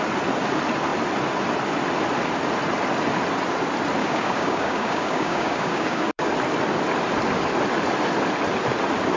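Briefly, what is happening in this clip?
River water rushing over rocks in a shallow rapid.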